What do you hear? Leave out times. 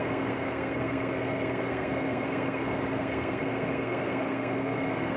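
Portable line-boring machine running a cut through an excavator quick-attach pin bore: a steady motor hum with a constant high whine, unchanged throughout.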